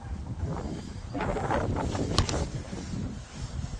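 Wind buffeting the phone's microphone, with one sharp knock a little past halfway: a football being struck from range, a mishit shot.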